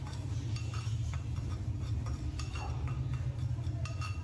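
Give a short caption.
Metal spoon stirring dry ground spices in a terracotta clay bowl: many quick light clinks and scrapes of metal on clay, over a steady low hum.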